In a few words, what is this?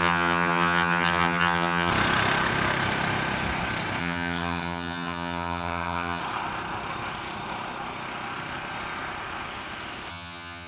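quad bike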